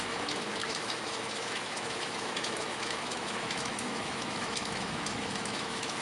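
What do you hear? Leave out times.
Rain falling steadily as a thunderstorm arrives: an even hiss with many scattered sharp ticks of drops striking nearby surfaces.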